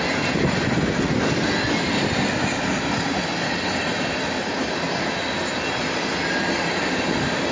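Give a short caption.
Freight cars rolling past: a steady rumble of steel wheels on rail, with a steady high-pitched squeal over it.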